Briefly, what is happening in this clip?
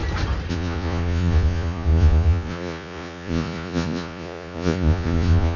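Steam-hauled passenger train on the move, heard from an open coach verandah.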